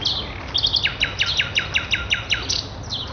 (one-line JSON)
{"title": "An den Knabenhäusern, Berlin, Germany - Riverside path, evening sounds in the gravel", "date": "2012-04-28 19:58:00", "description": "Passing walkers, joggers and cyclists on gravel", "latitude": "52.50", "longitude": "13.48", "altitude": "29", "timezone": "Europe/Berlin"}